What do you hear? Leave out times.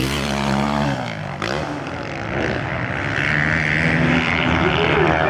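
450cc four-stroke motocross bikes racing on the track, their engines revving up and down in pitch again and again as the riders shift and work the throttle over the jumps.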